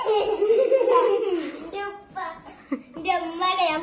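Children's voices at play: a long, wavering drawn-out vocal sound from a child, then short bursts of chatter and giggling.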